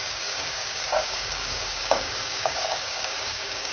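Collar bacon slices sizzling in hot oil in a frying pan: a steady hiss with a few brief pops in the middle.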